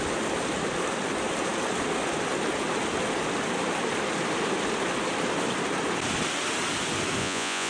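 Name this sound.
stream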